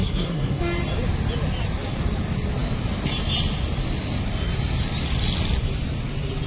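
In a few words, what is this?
road traffic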